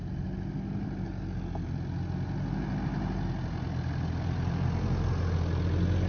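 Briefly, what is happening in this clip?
Nissan Terrano II's 2.7 TDi diesel engine running at low revs as the 4x4 crawls up a dirt track, a steady low hum that grows louder as it approaches.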